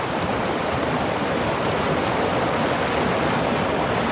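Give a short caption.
Steady rushing noise of running water, growing slowly a little louder.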